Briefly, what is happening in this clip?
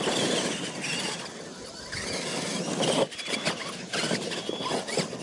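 Radio-controlled scale monster trucks racing on dirt: the high whine of their electric motors and gears rises and falls over the crunch of tyres, with a few sharp knocks as they hit the ramps and land.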